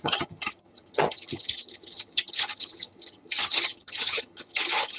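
Foil wrapper of a trading-card pack being torn open and crinkled: a run of irregular quick rips and crackles.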